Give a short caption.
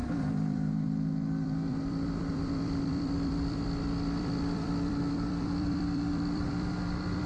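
Kawasaki Z650's parallel-twin engine running at steady road speed, with road and wind noise.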